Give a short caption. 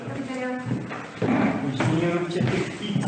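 Indistinct voices talking.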